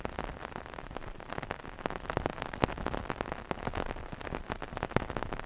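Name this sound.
hammering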